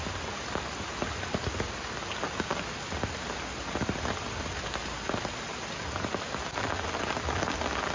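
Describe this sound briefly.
Steady rain falling on a surface: an even hiss of many small drop impacts, with no let-up.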